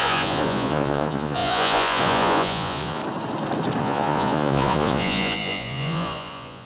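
Car tyres screeching and grinding on the road in a film car-chase sound mix, the noise dying away near the end as the car comes to a stop.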